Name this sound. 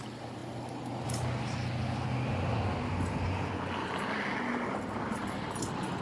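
car engine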